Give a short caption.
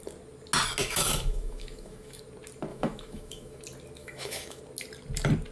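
Metal spoon clinking and scraping against bowls and plates in quick irregular taps, with a few louder clatters, and chewing and mouth sounds in between.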